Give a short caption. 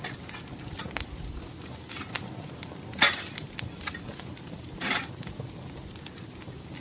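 Charcoal fire burning, with irregular sharp clicks and pops scattered throughout.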